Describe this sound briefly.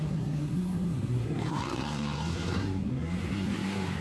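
Several youth race ATV engines revving up and down as the quads ride by, their overlapping pitches rising and falling without a break.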